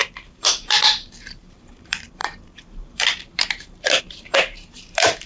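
Black corrugated plastic conduit and an Adaptaflex Adaptalok self-locking push-fit fitting being handled and clicked together: a scattered series of about a dozen short, sharp plastic clicks and rattles.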